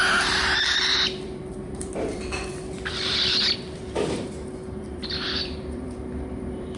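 Cockatiels giving short, harsh, hissing calls: one long one at the start, then two shorter ones, over a faint steady hum.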